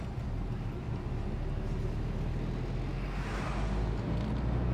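A Subaru Impreza STI's 2.0-litre flat-four engine running under way, heard from inside the cabin with road noise, getting slightly louder toward the end. A rush of noise swells briefly just past the middle.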